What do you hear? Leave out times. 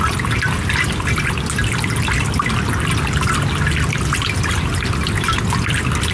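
Pump-fed garden bird-bath fountain trickling steadily, water splashing into the basin with many small drips.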